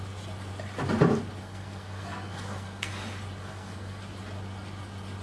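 Hairdressing scissors cutting a child's front hair: a single sharp snip about three seconds in, with a brief bump about a second in, over a steady low hum.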